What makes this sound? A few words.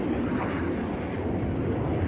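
jet aircraft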